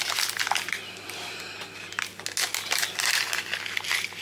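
Small clear plastic bag of glass rhinestones crinkling in quick irregular crackles as fingers work at it, with a short lull about a second in.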